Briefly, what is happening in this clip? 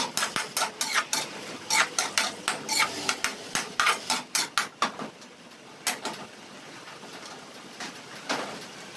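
Ground pork sizzling in a metal wok.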